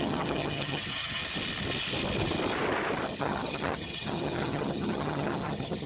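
Loud, steady rush of wind buffeting the microphone of a camera sliding fast along a zip line, easing a little near the end.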